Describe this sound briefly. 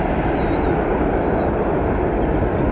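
Boeing 737-700 BBJ's CFM56-7 turbofan engines during climb-out after takeoff.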